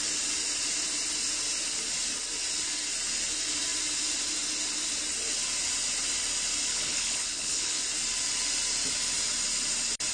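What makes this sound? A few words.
belt grinder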